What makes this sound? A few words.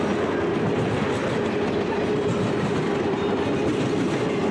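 freight train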